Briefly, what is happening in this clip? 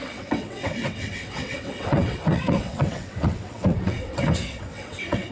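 Screwdriver working the screws out of a washing machine's plastic back panel.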